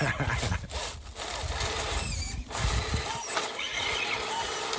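RC scale crawler (Rochobby Willys Jeep) climbing a rut, its small electric motor and gearbox whining in uneven spurts, easing off briefly about a second in and again near the middle.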